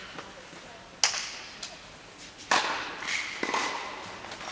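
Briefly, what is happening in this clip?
Tennis balls struck by racquets during a doubles rally.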